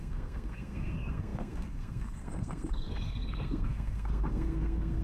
Cowshed, Bredenbury, Herefordshire, UK - Hereford Cattle Eating
About a dozen Hereford cattle continuously munch on hay bales. They are in an open sided cattle shed and I have placed the mics on top of the bales. While I stand about a yard away they stare at me fixedly all the time they are ating.
West Midlands, England, United Kingdom, 31 March 2018